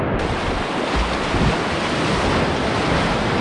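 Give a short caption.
Whitewater rapids rushing loudly and steadily around a kayak, with wind buffeting the microphone. A few short thumps come in the later part.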